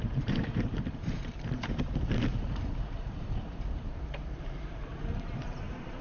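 Wind buffeting the microphone of a camera on a moving bicycle, a dense, uneven rumble, with a few rattles in the first couple of seconds as the tyres cross bumpy paving.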